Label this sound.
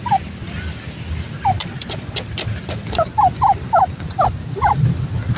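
francolin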